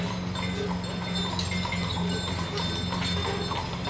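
Hooves of a pair of horses pulling a wagon, clip-clopping on a paved road in a quick, uneven run of strikes, over a steady low hum.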